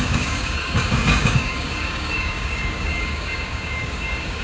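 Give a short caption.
Norfolk Southern diesel freight train running on the track.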